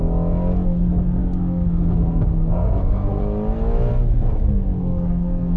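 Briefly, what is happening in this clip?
Ford Shelby GT350R's 5.2-litre flat-plane-crank V8 heard from inside the cabin under hard driving, its pitch climbing and falling several times as the throttle is opened and lifted.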